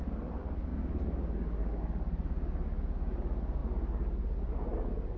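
Wind buffeting the camera's microphone while walking: a loud, steady low rumble with a fast flutter.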